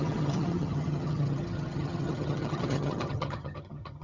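Three-cylinder diesel generator engine shut off: it runs steadily, then its note falls as it winds down, gives a knock about three seconds in and stops, leaving only faint sound.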